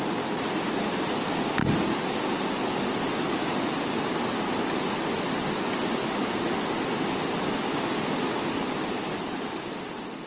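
Steady rush of a waterfall and river water, with a single short thump about one and a half seconds in.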